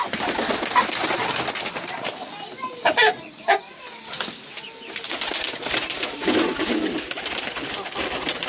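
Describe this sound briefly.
Domestic pigeons in a loft.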